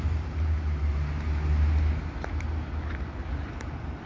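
Low rumble of road traffic, strongest about two seconds in and then fading.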